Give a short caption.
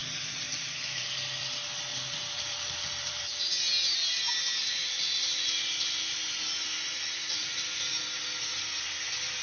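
Handheld electric angle grinder cutting into a steel flat bar.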